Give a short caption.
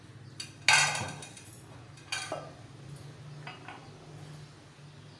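Metal kitchen utensils clinking against a metal pot.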